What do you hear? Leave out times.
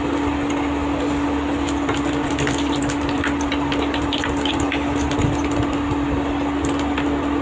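Hot oil sizzling steadily as onion pakoras deep-fry, over a steady low hum.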